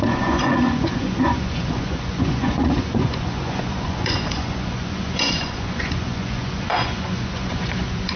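Scattered metallic clinks and taps of a wrench against the steel head of a Crown PTH50 pallet jack hydraulic pump as a stuck valve housing is worked loose on its threads. A few clinks ring briefly, with softer knocks in between.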